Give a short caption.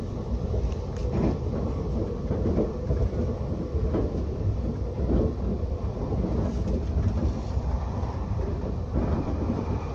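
Regional passenger train running at speed, heard from inside the carriage: a steady low rumble of wheels on the track.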